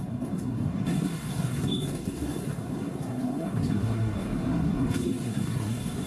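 Iyotetsu route bus standing at a stop with its diesel engine idling, heard from inside the cabin. Two short bursts of compressed-air hiss from the bus's air system come about a second in and again about five seconds in.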